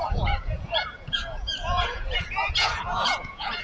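A flock of geese honking, many short calls overlapping, several a second.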